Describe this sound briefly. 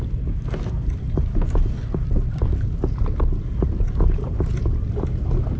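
Small waves lapping and slapping against a kayak hull in irregular little splashes and knocks, over a steady low rumble of wind on the microphone.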